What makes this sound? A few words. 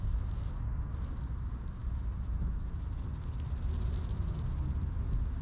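garden hose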